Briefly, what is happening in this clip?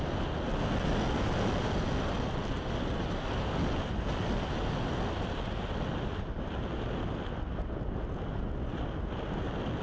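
Loud rushing of air over the onboard camera of a radio-controlled glider in flight.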